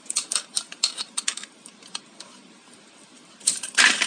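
Pliers gripping and prying the plastic drive coupling off an Arzum hand-blender motor's shaft: a run of small clicks and snaps, then a louder scraping crunch about three and a half seconds in and a sharp click near the end.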